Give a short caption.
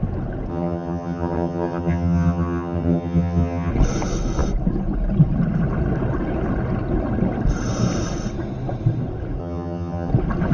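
A scuba diver breathing through a regulator, heard underwater.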